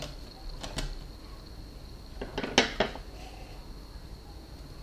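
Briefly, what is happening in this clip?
Kitchen knife and small cutting board clicking and knocking against each other and the counter as they are picked up and handled over a mixing bowl.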